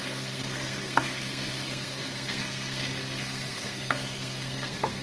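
Minced meat, onion and tomato sauce sizzling in a non-stick frying pan as a wooden spoon stirs it, with three short knocks of the spoon against the pan.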